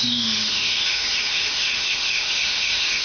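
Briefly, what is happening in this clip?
Many small birds chirping over a steady high hiss.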